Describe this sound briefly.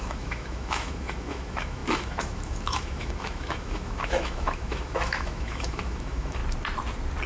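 Close-miked chewing of crinkle-cut fries covered in cheese sauce: wet mouth smacks and sharp clicks at an irregular pace.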